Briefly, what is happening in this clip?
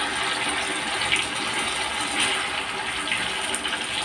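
Tofu slices deep-frying in hot oil in an electric nonstick pan.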